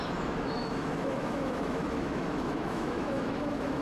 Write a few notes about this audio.
at the hanzomon subway station with only recorded voices speaking